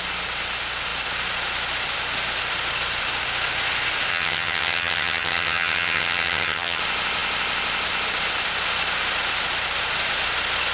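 Steady, even hiss with a faint low hum beneath it.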